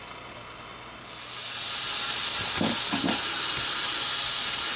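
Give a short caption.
Winch line of a Lego Technic 8297 Off-Road being pulled out off its spool.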